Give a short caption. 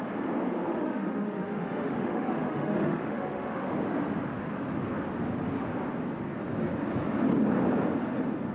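Boeing 737-800's CFM56 jet engines at takeoff thrust.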